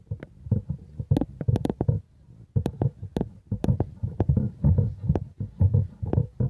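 Wind buffeting the microphone: irregular low rumbling thumps with sharp pops, two or three a second.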